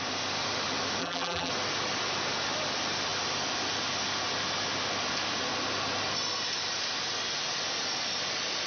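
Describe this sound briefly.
Band sawmill running and cutting through a log, a loud, steady, even noise.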